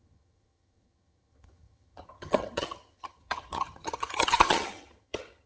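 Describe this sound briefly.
Hands handling small plastic bottles and tubes of slime ingredients: crinkly, scratchy plastic rustles that come in three main bursts, the last one the loudest.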